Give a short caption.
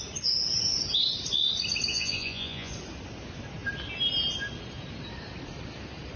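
Birds chirping.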